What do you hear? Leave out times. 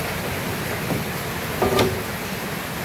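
Steady heavy rain rushing.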